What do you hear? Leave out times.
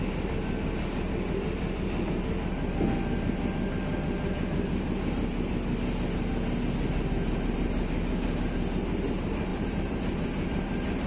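Vapor blasting cabinet running: a steady hiss of the wet abrasive blast over the machine's low churning hum.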